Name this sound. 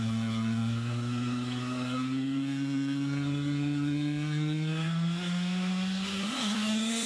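car engine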